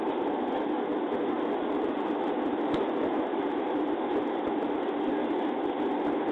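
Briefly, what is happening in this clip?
Steady running noise of a JR 205 series electric train, heard from inside the carriage as it travels along at speed.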